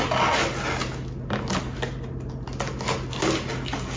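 Packing tape on a cardboard box being slit and scraped open with a small blade: a scratchy rasp for about the first second, then a few sharp clicks and taps, the loudest about three and a half seconds in.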